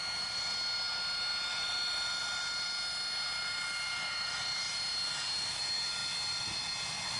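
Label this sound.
jet engine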